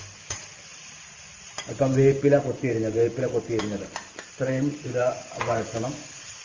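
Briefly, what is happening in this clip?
Chopped onions, garlic, green chillies and curry leaves sizzling in hot oil in a frying pan, a steady hiss, with a spoon clicking and scraping against the pan as more is tipped in and stirred.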